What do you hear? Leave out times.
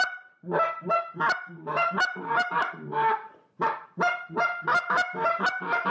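A goose call blown by a person.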